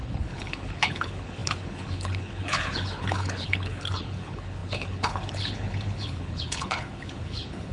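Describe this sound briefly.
Hands swishing salad greens and herbs in water in a stainless steel bowl: light splashes and drips throughout.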